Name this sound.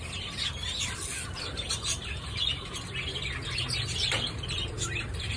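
animal chirps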